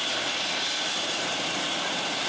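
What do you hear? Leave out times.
Mi-8 helicopter's twin turboshaft engines running on the ground with the rotors turning: a loud, steady turbine rush.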